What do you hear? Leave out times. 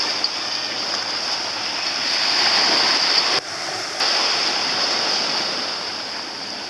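Shallow seawater sloshing and splashing around people wading beside small sailing dinghies, over a steady hiss.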